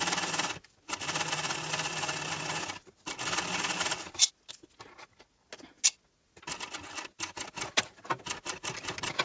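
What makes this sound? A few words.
sewing machine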